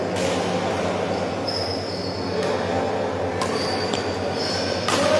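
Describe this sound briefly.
Badminton rally.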